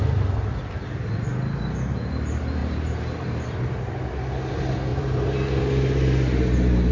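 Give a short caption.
Road traffic passing.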